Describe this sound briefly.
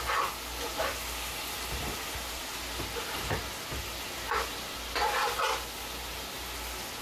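A spoon knocking and scraping against a metal pot as fish are stirred into a curry, in scattered clatters with gaps between, over a faint steady background hiss.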